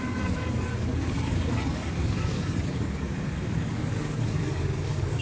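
Many motorcycle engines running together in a steady low drone as a large group of bikes rides by. Near the end comes a short high-pitched beep.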